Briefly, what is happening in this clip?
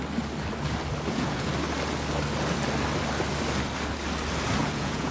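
Sea water rushing and splashing along a moving boat's hull, with wind buffeting the microphone and a steady low hum from the boat's engine underneath.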